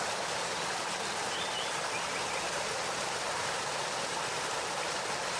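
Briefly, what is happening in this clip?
Small mountain waterfall pouring over rocks: a steady, loud rush of water.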